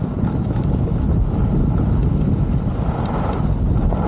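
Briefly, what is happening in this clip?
Steady wind rush on the microphone of a skier gliding down a groomed slope, with the low rumble and hiss of skis on packed snow.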